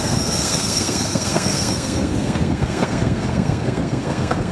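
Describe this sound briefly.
Class 37 diesel locomotive's English Electric 12CSVT V12 engine working hard under load (thrash) while hauling the train. It is heard from an open carriage window against steady wind rush and wheel-on-rail noise.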